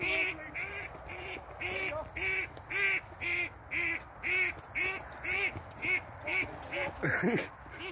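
A bird, apparently the hawk's quarry pinned in the grass, calls over and over in short calls, about two a second, with a louder, wavering cry near the end.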